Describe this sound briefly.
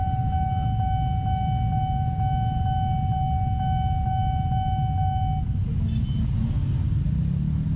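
Level-crossing warning alarm sounding a steady high tone over the low rumble of traffic and the passing electric commuter train.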